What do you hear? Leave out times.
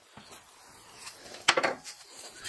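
Sharp metal clinks and knocks from steel being handled at a bench vise, where a hand-made flat-bar twisting tool sits on a length of freshly twisted rebar.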